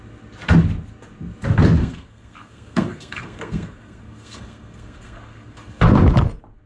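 Heavy thuds and knocks from a 200 Ah AGM lead-acid battery being carried by its handle and set down on the floor, the sharpest bang near the end after a short lull.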